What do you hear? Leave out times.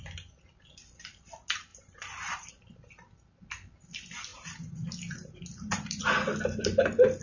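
Close-up wet chewing and slurping of black bean noodles (jajangmyeon), with many small moist clicks from the mouth. A low hum comes and goes underneath.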